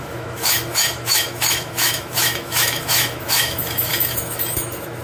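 Crispy fried macaroni rattling against the sides of a bowl as the bowl is shaken to toss it with chaat masala, in rhythmic strokes about three a second that stop about three and a half seconds in.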